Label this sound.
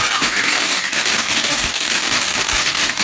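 fireworks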